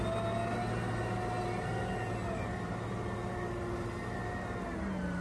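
Caterpillar 990 wheel loader's diesel engine running under load as it raises and tips its bucket into a truck. Its pitch shifts as it goes and dips a little about five seconds in.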